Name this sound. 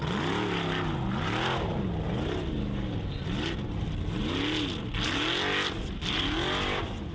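race car engine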